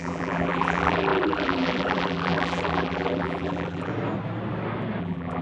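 Blue Angels F/A-18 Hornet jet flying past: jet noise swells in about half a second in, its pitch drops sharply as it goes by, then a steady rush of jet noise slowly eases off.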